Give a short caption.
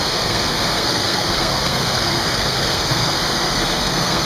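Small waterfall rushing steadily down a narrow rock slot.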